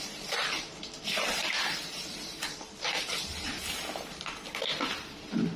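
Plastic bag and paper coffee packet crinkling and rustling as they are handled and opened. The sound comes as irregular crackles, about half a dozen louder ones, with softer rustling between.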